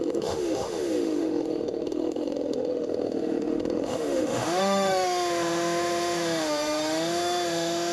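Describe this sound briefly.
Ported Echo CS-4910 50 cc two-stroke chainsaw cross-cutting hard red oak.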